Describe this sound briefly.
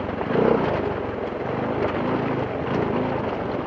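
KTM enduro motorcycle engine running at low revs on a steep rocky descent, the pitch rising and falling with throttle changes.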